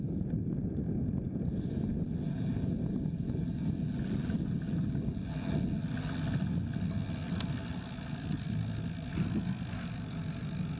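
Steady rumble of slow, close road traffic (a motorcycle, a van and a jeepney just ahead), heard from a bicycle-mounted camera with some wind on the microphone and a few faint ticks.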